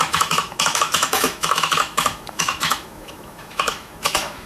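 Typing on a computer keyboard: a quick run of keystrokes for about three seconds, a short pause, then a few more keys near the end.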